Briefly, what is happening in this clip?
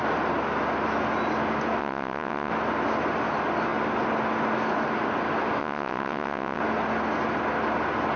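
Steady cabin roar of an Airbus A320 in flight, engine and airflow noise heard from a window seat beside the engine, with a steady hum underneath.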